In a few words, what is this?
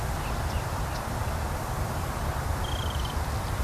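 bird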